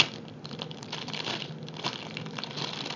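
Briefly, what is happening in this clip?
Clear plastic packaging bag crinkling and crackling irregularly as hands handle a soft bun-shaped squishy inside it.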